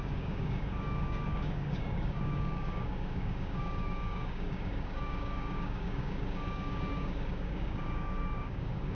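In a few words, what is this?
truck reversing alarm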